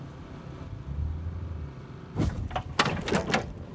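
Dodge Neon plow car being towed backward off its homebuilt steel plow blade: a brief low drone about a second in, then a cluster of knocks and scrapes near the middle and a longer run of clunks about three seconds in as the car comes free of the blade.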